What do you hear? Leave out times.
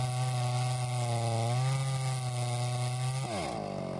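Stihl chainsaw cutting through a large log round at full throttle, held steady with two brief dips.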